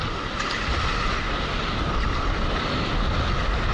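Wind buffeting the action camera's microphone over sea water rushing and splashing around a stand-up paddleboard as it moves through breaking whitewater, a steady noisy rumble throughout.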